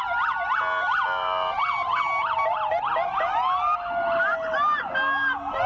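Several police car sirens sounding at once. Fast yelps and slower rising and falling wails overlap the whole time.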